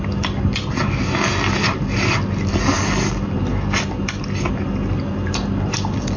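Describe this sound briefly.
Close-up eating sounds of raw soy-marinated shrimp: many short, sharp cracks and clicks of the thin shell being peeled by hand and bitten.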